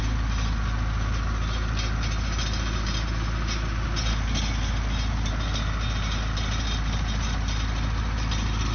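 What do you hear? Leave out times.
A steady low rumble, like an engine running, with a constant crackling noise over it that holds unchanged throughout.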